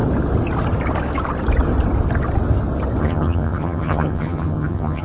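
Underwater ambience: a low, steady rumbling wash with a few faint clicks.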